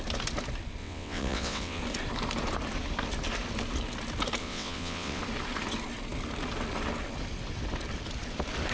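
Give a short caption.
Mountain bike rolling fast down a dirt flow trail: a steady wind rush on the microphone over the tyres' rumble, with frequent short rattles and clatters from the bike over bumps.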